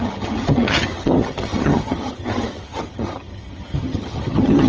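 Irregular knocks, thumps and scuffs of a person groping their way down stairs in the dark. They go quiet for a moment past the middle, then come back louder and busier near the end.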